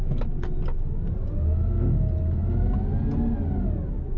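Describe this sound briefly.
Diesel engine of a front-lift waste truck running.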